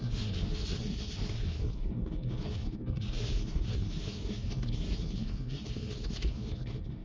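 Wind buffeting a phone's microphone: a loud, irregular rumble with a hiss that swells and fades every second or so.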